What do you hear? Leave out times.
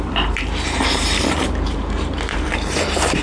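Two people eating by hand from steel plates: biting and chewing vegetable singju salad, rice and chicken legs, with many small crunching clicks throughout.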